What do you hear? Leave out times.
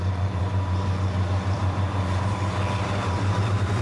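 New Jersey Transit diesel commuter train approaching, with a loud steady low rumble.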